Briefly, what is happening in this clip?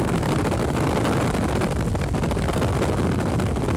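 Helicopter in flight heard from inside the cabin: a loud, steady drone of engine and rotor with no letup.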